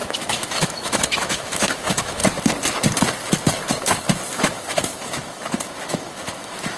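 Hoofbeats of a ridden horse on a sandy arena surface, a quick regular run of dull thuds. They grow loudest in the middle as the horse passes close, then fade as it moves away.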